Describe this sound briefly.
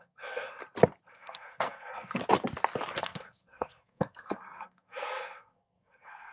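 A man breathing hard and panting as he climbs, in uneven gusts with short pauses. Sharp clicks and scrapes of footsteps on loose rock come between the breaths.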